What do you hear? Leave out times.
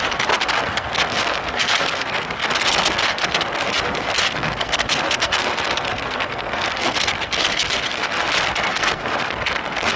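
Loud, uneven wind buffeting on the microphone of a camera travelling along a road, with road traffic underneath.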